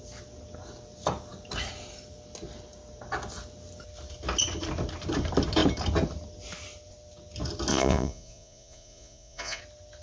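Metal parts clunking and scraping as a front CV axle's splined shaft is worked into the steering knuckle hub, with a few light clicks, a stretch of scraping, and one loud knock about seven and a half seconds in.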